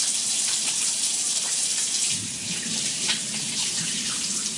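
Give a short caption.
Kitchen tap running into the sink while hands are washed under the stream with new hand soap.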